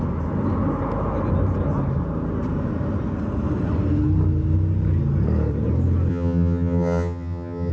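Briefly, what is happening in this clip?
Car and truck engines revving and accelerating along the street, their pitch rising and falling several times, with a steady low exhaust rumble.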